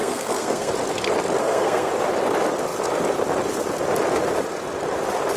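North American TF-51D Mustang's Packard Merlin V-12 engine and propeller running, a loud steady sound that dips slightly near the end.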